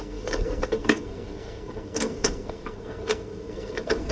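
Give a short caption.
Irregular light clicks and taps of hands handling wiring and connectors while a diesel heater's power supply is reconnected, over a faint steady hum.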